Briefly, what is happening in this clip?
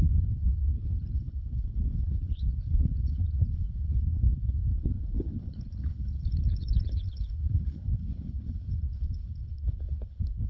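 Wind buffeting the microphone with a loud, uneven low rumble, while small songbirds sing over it.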